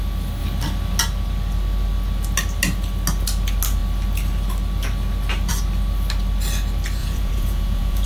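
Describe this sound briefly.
Close-miked eating by hand: small wet clicks of chewing and lip-smacking.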